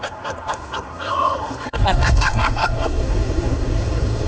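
Steady low rumble of engine and road noise inside a moving coach, starting abruptly about two seconds in. It opens with a quick run of loud vocal bursts. Before it there are faint ticks and a short tone.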